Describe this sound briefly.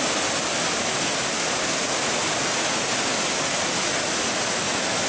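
A large waterfall's falling water rushing as a steady, unbroken roar.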